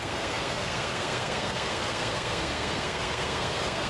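A small woodland waterfall: a mountain stream cascading over rocks with a steady rushing of water.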